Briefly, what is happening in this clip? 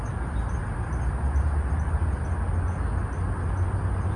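Outdoor ambience: a steady, high-pitched insect drone with faint repeated chirps over a low rumble.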